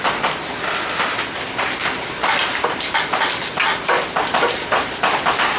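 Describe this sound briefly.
Chalk writing on a blackboard.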